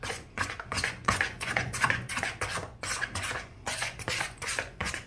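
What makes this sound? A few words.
spoon stirring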